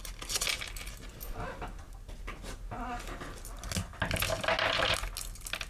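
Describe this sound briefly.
A deck of Kipper oracle cards being shuffled by hand: stretches of rapid, dense card flicking, with a few sharp single clicks between as cards are handled and set on the table.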